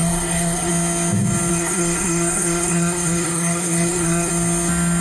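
Steady electrical hum from a powered desktop CNC lathe, with a brief low bump about one and a half seconds in and a lower hum joining near the end.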